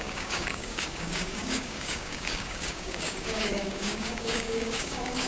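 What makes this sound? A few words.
pencil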